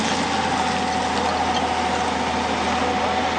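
Tata Hitachi tracked excavator running steadily while digging, a constant engine hum with a steady whine over it.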